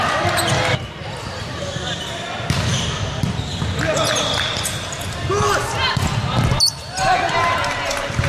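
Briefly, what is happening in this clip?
Volleyball being played in a sports hall: players' voices calling and talking throughout over a general din, with sharp smacks of the ball being struck.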